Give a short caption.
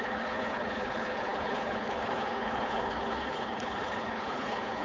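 Radial drill running steadily while its spindle turns a boring head with a high-speed steel bit through a pin hole. The machine gives an even whine of several steady tones that does not change.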